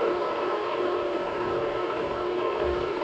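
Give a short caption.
Film projector running: a steady mechanical whir and hum with several steady tones, unchanging throughout.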